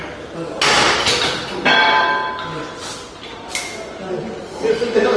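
Cable machine weight stack clanking during reps: several sharp metallic clanks, some of them ringing briefly.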